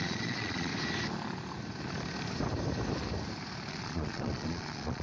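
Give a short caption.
Mil Mi-35 attack helicopter taxiing with its twin turboshaft engines running and main rotor turning: a loud, steady rotor noise with a high turbine whine.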